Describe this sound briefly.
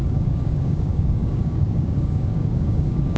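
Steady low rumble of an airliner cabin on approach to landing, engine and airflow noise heard from a window seat with the flaps extended.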